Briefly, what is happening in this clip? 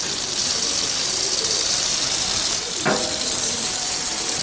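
Kitchen faucet running steadily into a stainless steel sink, the stream splashing over meat being rinsed by hand.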